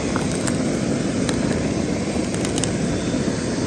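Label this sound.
gas torch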